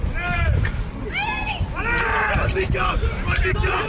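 Several loud shouts from players and spectators during a live American football play, each call rising and falling in pitch, over a low outdoor rumble.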